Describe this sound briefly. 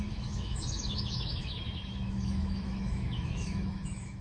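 Outdoor garden ambience with birds chirping in the trees over a steady low hum.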